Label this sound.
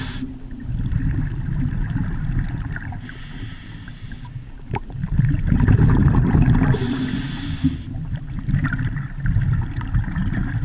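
underwater noise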